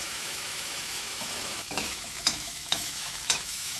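A spoon stirring food frying in a pan, with a steady sizzle and four sharp clicks of the spoon against the pan in the second half.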